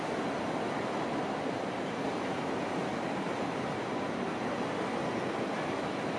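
Train passing, a steady rushing noise that holds even throughout.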